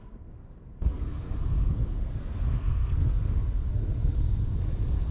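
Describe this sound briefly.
Wind buffeting the microphone of a bicycle moving downhill at speed, a loud, steady low rumble over road hiss.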